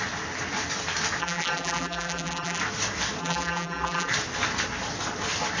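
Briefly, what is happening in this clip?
Hands scrubbing a wet, soapy cat's fur, with many short wet squelches and splashes of water on a tiled floor.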